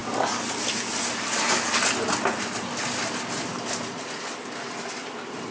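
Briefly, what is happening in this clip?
Rustling and handling of a paper gift bag.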